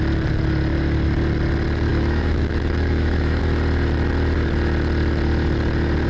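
Motorcycle engine running at a steady cruise on the move, its pitch holding nearly level, with road and wind noise.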